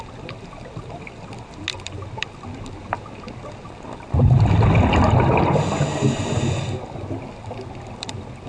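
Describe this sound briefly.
Scuba diver's exhaled bubbles, heard underwater.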